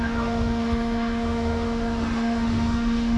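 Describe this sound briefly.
Construction-site machinery running steadily: a constant engine hum over a low rumble.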